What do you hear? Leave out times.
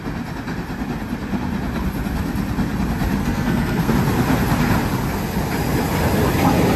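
NSWGR C35 class steam locomotive 3526 and its heritage carriages passing through a station.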